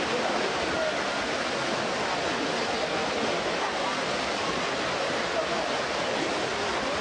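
Indoor swimming-pool race ambience: a steady, echoing wash of swimmers splashing through the water, with spectators' voices faintly mixed in.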